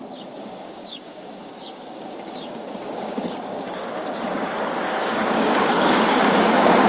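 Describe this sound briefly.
A 5-inch gauge live steam model locomotive runs up and passes close by on the track.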